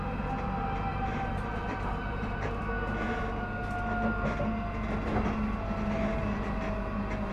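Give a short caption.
Class 458/5 electric multiple unit heard from inside a motor carriage. The whine of its traction motors falls steadily in pitch over the running rumble as the train slows, with a few sharp knocks from the wheels over the track.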